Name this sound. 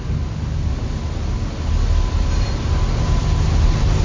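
water and bell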